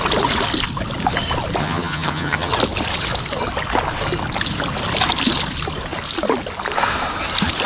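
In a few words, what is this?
paddle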